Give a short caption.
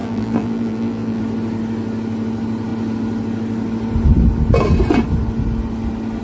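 A steady low hum with a constant tone, with a glass lid handled and set back onto a non-stick frying pan.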